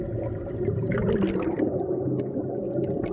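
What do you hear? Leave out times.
Underwater sound recorded through a camera housing.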